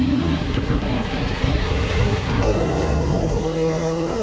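Motorcycle riding at speed, with engine rumble and wind noise on the helmet-camera microphone. About two-thirds of the way through it cuts to another motorcycle's engine running at a steady pitch.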